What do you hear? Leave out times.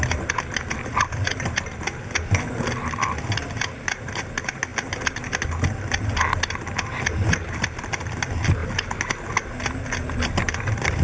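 Wind buffeting the onboard action-camera microphones and water rushing past the hull of an 18ft skiff sailing at speed, a loud, uneven low rumble with irregular knocks as the hull meets the chop.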